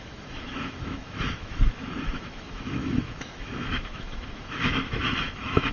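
Hard breathing and footfalls of a person running on grass, picked up close by a chest-mounted camera, with a louder thump about one and a half seconds in.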